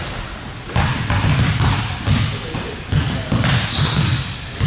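A basketball bouncing and being passed on a hardwood gym floor: thuds about two a second, echoing in the large hall, with a couple of short high squeaks.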